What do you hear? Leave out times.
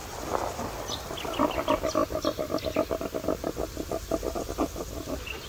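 A mix of wild animal and bird calls.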